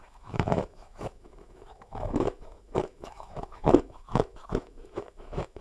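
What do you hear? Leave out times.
Frozen ice balls being bitten and chewed: a dense, uneven run of sharp crunches and cracks.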